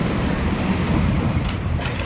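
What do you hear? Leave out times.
A car engine's low rumble, fading away.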